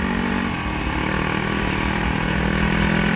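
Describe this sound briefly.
Dirt bike engine running under way, heard from on the bike.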